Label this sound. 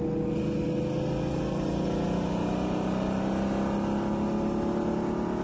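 car engine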